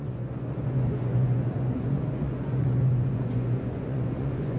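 Train of blue-painted passenger coaches hauled by an electric locomotive, rolling slowly past close by as it pulls out: a steady low hum over a broad rumble, a little louder midway.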